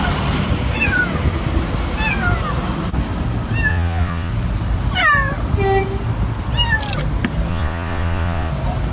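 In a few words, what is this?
kitten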